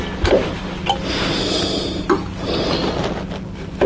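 A chisel paring a small flat onto a turned wooden blank by hand: faint scraping strokes with a few light clicks, over a low steady hum.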